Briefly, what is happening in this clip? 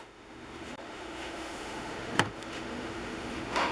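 Irregular clicks, knocks and clatter of metal hand-plane parts and tools being handled on a workbench.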